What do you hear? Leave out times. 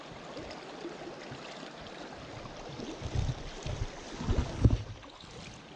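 Shallow stream running steadily over its rocky bed.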